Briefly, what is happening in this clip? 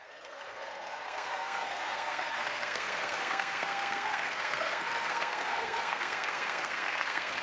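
Live audience applauding and cheering, with scattered whoops over the clapping.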